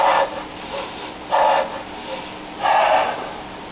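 A man's short, forceful breaths, probably through the nose: three of them, about a second and a half apart, as he bends forward working his belly.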